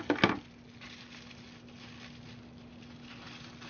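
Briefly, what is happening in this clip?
Plastic packaging rustling and crinkling as small lathe parts are unwrapped and handled.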